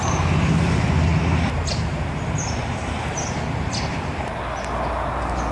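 Outdoor ambience: a low rumble that eases after about two seconds, with a few short, faint high chirps.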